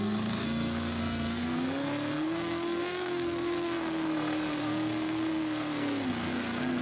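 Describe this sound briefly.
Hot rod pulling tractor's engine held at high revs through a pull.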